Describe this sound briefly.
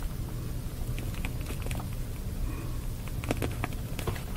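A pen writing on a small spiral-bound paper notepad: the tip scratching across the paper, with many light irregular ticks as strokes start and stop, over a low steady hum.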